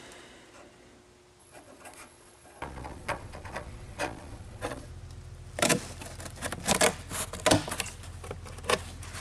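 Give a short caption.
Handling noise as a tape measure and a cardboard template are held, tapped and rubbed against the car's bare steel A-pillar and plastic sheeting.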